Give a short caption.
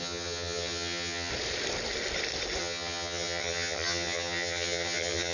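Steady rolling noise of wheels on wet pavement while riding along, with wind rushing over the microphone.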